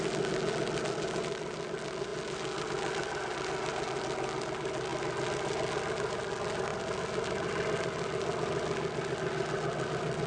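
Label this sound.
diesel train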